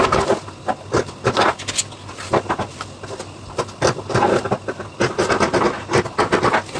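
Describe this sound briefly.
Fabric scissors cutting through fabric along a paper pattern: irregular runs of short snips with brief pauses between them.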